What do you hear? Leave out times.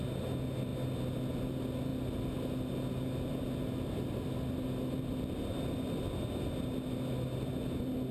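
Onboard sound of a Radian RC glider's electric motor and propeller running with a steady hum, under heavy wind rush on the onboard camera's microphone.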